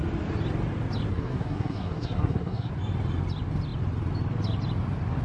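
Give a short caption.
Steady street traffic: the low rumble of passing cars and motorbikes, with short high-pitched chirps repeating over it.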